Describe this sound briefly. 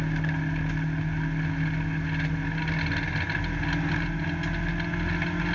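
Peugeot 205 GTi race car's four-cylinder engine running under load, loud inside the stripped cabin.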